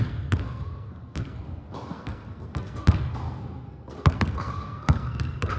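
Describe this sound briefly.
Basketballs bouncing on a sports-hall floor: about ten irregularly spaced hits, each echoing in the large hall.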